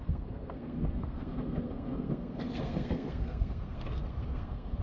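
Wind buffeting the microphone over water lapping against the side of a small fishing boat, with a brief louder rush of noise about two and a half seconds in.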